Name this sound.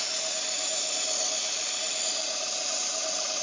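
CNC mill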